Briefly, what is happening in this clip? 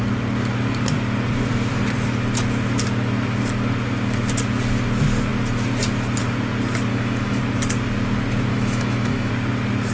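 Trading cards and a plastic card holder being handled: soft sliding and light ticks.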